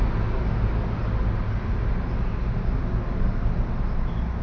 五結鄉鎮安村, Yilan County - Below the railroad tracks
Below the railroad tracks, Hot weather, Traffic Sound
Sony PCM D50+ Soundman OKM II
Wujie Township, 五結堤防道路, 27 July 2014